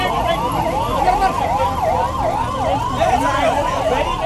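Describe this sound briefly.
Emergency-vehicle siren on a fast yelp.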